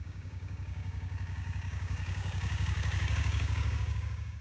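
Adventure motorcycle engine running at low revs, a steady throbbing exhaust note that grows louder over the first three seconds or so, then eases off and stops abruptly at the end.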